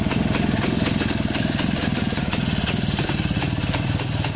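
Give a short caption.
Jawa 250 type 353's single-cylinder two-stroke engine running steadily, with a rapid exhaust beat.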